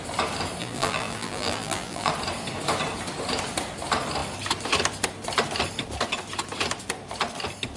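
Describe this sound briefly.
Automatic disposable medical mask production line running, its mechanisms making a fast, continuous clatter of clicks and knocks.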